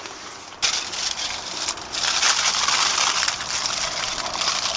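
Aluminium foil crinkling and crackling as it is handled and pressed down by hand over the rim of a metal mug, starting suddenly about a second in with a brief lull near two seconds.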